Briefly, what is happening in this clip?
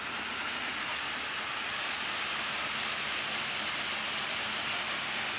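Peanut shelling machine running steadily: a dense, continuous rattle of pods being cracked and shaken through the machine.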